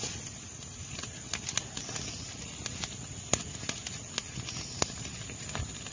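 Wood campfire crackling, with sharp irregular pops about twice a second, two louder ones in the middle, over a steady high-pitched buzz.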